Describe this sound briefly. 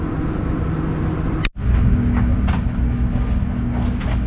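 Steady low rumble of a moving vehicle.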